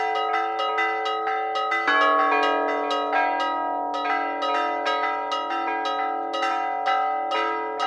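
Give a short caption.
Four church bells ringing a Maltese solemn peal (mota solenni), struck in rapid, continuous overlapping strokes.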